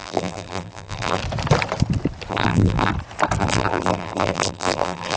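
Handling noise as denim cloth and plastic water jugs are pulled and shifted by hand: an irregular string of rustles, scrapes and light knocks.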